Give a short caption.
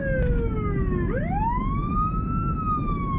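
Ambulance siren on its wail setting.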